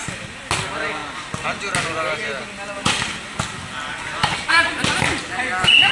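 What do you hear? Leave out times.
A volleyball being struck again and again during a rally.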